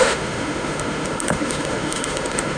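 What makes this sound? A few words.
knocking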